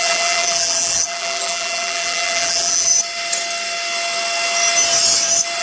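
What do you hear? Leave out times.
Table saw of a Hitachi combination woodworking machine running with a steady hum while a board held on end is pushed through the blade pass after pass.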